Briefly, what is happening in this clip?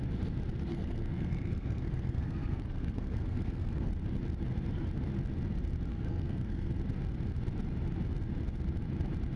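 Jet airliner cabin noise on descent: a steady low rumble of engines and airflow, even in level throughout.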